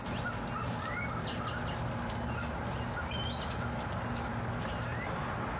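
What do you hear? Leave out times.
Wild songbirds calling.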